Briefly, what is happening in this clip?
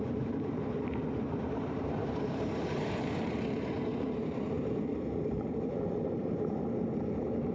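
Steady road and wind rumble from riding a two-wheeler along a concrete road.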